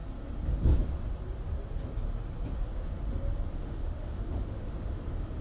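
New York City subway car running through the tunnel, heard from inside the car: a steady low rumble of wheels on rail, with one loud knock about half a second in.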